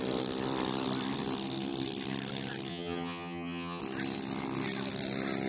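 A small engine, such as an ATV's, runs steadily at idle with an even, unchanging pitch.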